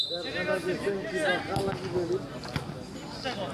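A football being kicked on an artificial-turf five-a-side pitch: sharp thuds, two close together a little under two seconds in and another about a second later, under the players' shouts.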